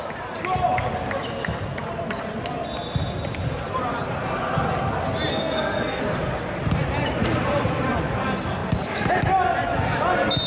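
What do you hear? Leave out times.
Echoing sports-hall sounds during volleyball play: volleyballs being struck and bouncing on the hard court floor, mixed with players' shouts and calls around the hall.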